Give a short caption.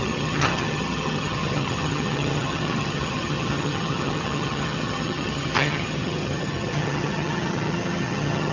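Automatic tape-binding machine line running with a steady mechanical noise.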